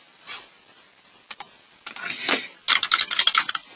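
Computer keyboard typing, faint: a quick run of about ten keystrokes near the end, typing a web address into a browser's address bar.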